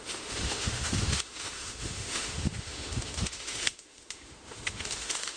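Footsteps crunching through dry acacia leaf litter and twigs, with branches rustling and scraping as someone pushes through a dense thicket: a steady run of crackles with low thuds of the steps, easing off briefly about two-thirds of the way in.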